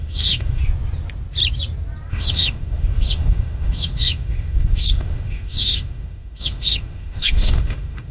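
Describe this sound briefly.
House sparrows chirping.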